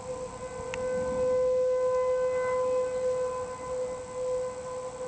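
Outdoor tornado warning siren sounding a steady tone, swelling louder about one and a half seconds in and fading again.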